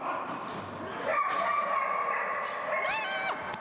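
A dog's high-pitched, drawn-out yelping and barking: one long held yelp in the middle, then short rising yips near the end.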